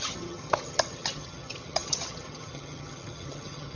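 Stainless steel mixing bowl being handled and tilted on the counter, giving several sharp clinks and knocks in the first couple of seconds over a steady low hum.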